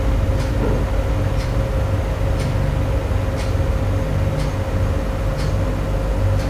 ambience in the help desk room half an hour before working hours. no one has arrived yet. a sound blend of a few working computers, water cooler thermostat, air conditioning, idling printer, street traffic, wall clock and sparse sounds coming form another room.
18 July 2013, ~08:00